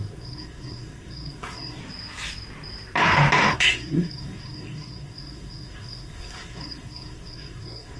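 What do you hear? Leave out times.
Plate and cutlery clattering in a few short bursts as food is eaten.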